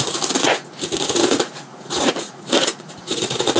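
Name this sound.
knife cutting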